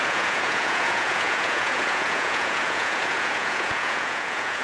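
Large audience applauding steadily in an old, thin-sounding archival recording of a speech.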